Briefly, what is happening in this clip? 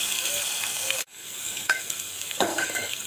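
Spice tempering and chopped vegetables frying in hot oil in a steel pot, with a spoon stirring and scraping against the pot.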